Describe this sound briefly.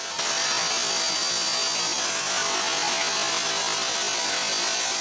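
Geepas drum vacuum cleaner running with a steady whooshing motor noise while its floor brush is pushed across a hard floor.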